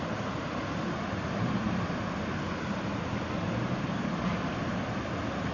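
Diesel dump trucks running along a haul road in the distance, a steady low rumble with no breaks.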